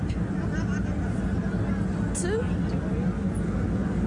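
Steady low rumble of city street traffic, with a short questioning voice answering "Two?" about halfway through.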